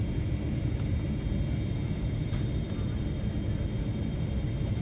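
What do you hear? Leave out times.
Steady cabin noise of a Boeing 777-200LR on approach, heard from inside the cabin: the rush of the airframe and the hum of its GE90 engines.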